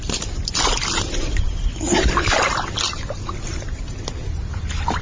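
Wet paddy mud squelching and cut rice stubble crackling underfoot, in short irregular bursts that are busiest in the first three seconds and thin out after.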